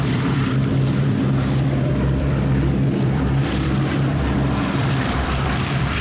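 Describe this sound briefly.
P-51 Mustang's V12 Merlin engine running steadily at low power while taxiing.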